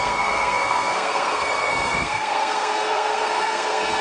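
Table saw running with a steady whine while a glued-up half-inch oak panel is pushed through the blade on a sled to cut it to length.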